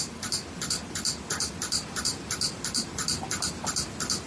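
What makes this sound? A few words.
computer mouse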